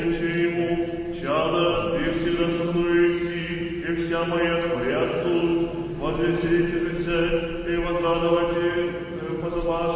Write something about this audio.
A Sunday in an orthodox church in the south of Russia. Singing, praying, noise
ambience, church, prayer